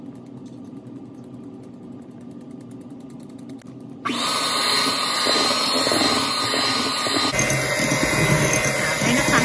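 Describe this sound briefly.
Electric hand mixer with twin wire beaters running at a steady speed, beating flour into an egg-and-sugar sponge cake batter in a glass bowl.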